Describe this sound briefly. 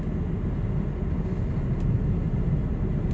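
Truck engine and road noise heard from inside the cab while driving slowly: a steady low rumble.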